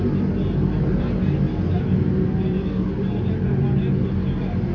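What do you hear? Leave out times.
Dirt-track race cars running laps together, their engines a steady drone that swells and eases as the field goes around.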